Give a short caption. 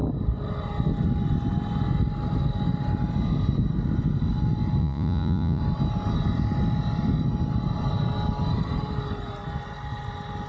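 Fliteboard Ultra eFoil's electric motor and propeller running under the board, a steady whine over a loud rush of wind and water.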